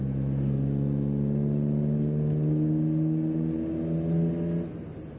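Iveco Daily 35-8 van's diesel engine, heard from inside the cab through a newly fabricated custom exhaust: a loud, deep drone that rises slowly in pitch under acceleration, then drops away about five seconds in as the revs fall. The driver calls it quite some racket.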